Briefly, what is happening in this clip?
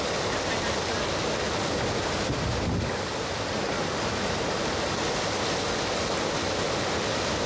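Steady rushing of river water pouring over a rock ledge into a small rapid.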